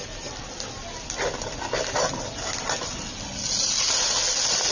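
Fish-roe patty frying in hot oil in a metal wok, crackling faintly, with scrapes and clicks from a metal spatula. About three and a half seconds in the patty is flipped, and the sizzle jumps to a loud, steady hiss.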